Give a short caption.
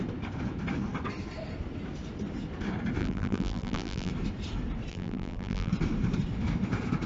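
Container freight train rolling past close by.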